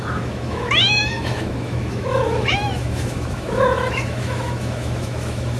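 Domestic cat meowing three times, about a second and a half apart; each call rises and falls in pitch, and the first is the loudest. A steady low hum runs underneath.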